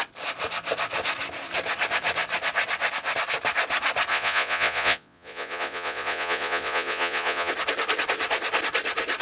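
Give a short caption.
Bristle brush scrubbing a sneaker's insole and its lathered upper in rapid, continuous back-and-forth strokes, with a few brief pauses.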